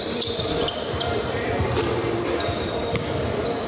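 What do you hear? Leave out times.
A basketball being dribbled on a hardwood gym floor, with repeated bounces echoing in a large hall, over continuous chatter from the people around the court.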